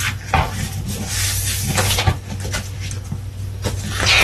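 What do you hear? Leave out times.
Thick glossy photobook pages being turned and handled by hand: repeated short paper rustles and swishes, faint, over a low steady hum.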